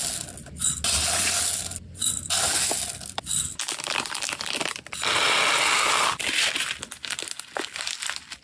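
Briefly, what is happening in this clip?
Dry hamster foods scooped with plastic scoops and poured into a glass cup, in irregular bursts of rattling and clinking with short pauses between.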